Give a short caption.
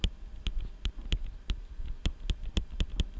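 A pen stylus tapping and clicking on a drawing tablet while handwriting.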